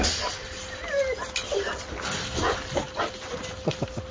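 Excited boxer dogs whining and giving a few short yips, with some scattered clicks.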